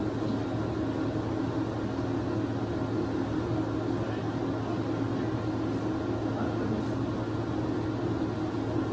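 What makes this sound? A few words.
machine hum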